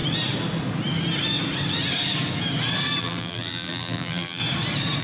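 Newborn long-tailed macaque crying: a rapid run of short, high-pitched, arching squeals, several a second.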